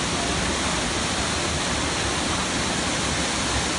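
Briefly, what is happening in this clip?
Waterfall and stream water rushing in a steady, even roar.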